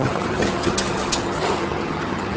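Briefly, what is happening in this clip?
Bread dough being handled and shaped on a floured steel worktable: scattered soft taps and clicks.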